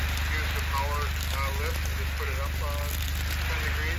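Dry prairie grass burning with faint crackling, under a heavy steady rumble of wind on the microphone. A voice talks on and off throughout.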